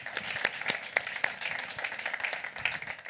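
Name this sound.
applause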